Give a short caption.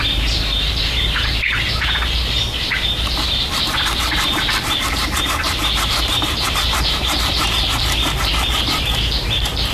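Birds chirping.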